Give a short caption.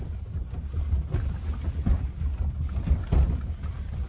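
Low, steady rumble inside the cabin of a 2021 Range Rover Velar creeping along a rough off-road track, with frequent irregular knocks and jolts from the tyres and suspension going over bumps.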